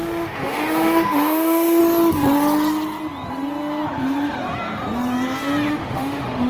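BMW M20 straight-six engine held at high revs during a spin, its pitch dipping and climbing again over and over, with the tyres screeching.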